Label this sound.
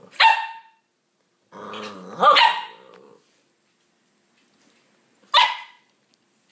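dog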